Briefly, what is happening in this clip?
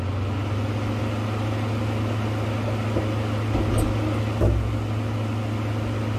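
Frigidaire window air conditioner switching on.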